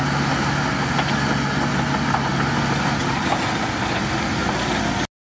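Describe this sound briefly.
Shantui crawler bulldozer's diesel engine running steadily under load as it pushes soil, with a low steady drone.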